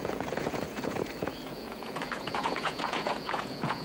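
Hoofbeats of ridden horses: an irregular clatter of hooves on hard, rocky ground.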